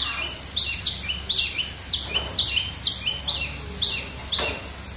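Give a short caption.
Birds chirping rapidly and without pause over a steady high-pitched insect drone, with occasional soft slaps of wet mud being pressed onto a wall by hand.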